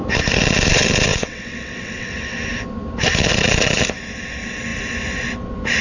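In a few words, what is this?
welder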